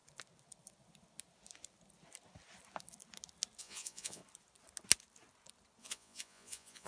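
Firewood burning in a metal brazier, crackling with irregular sharp pops, the loudest about five seconds in.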